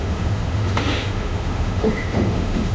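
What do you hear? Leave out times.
Pieces of marinated pork frying in oil in an iron pan over a wood fire.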